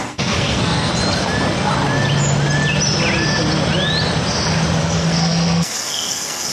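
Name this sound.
toucan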